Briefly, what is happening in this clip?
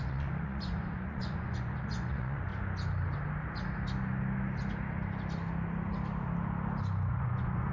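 Birds chirping in trees.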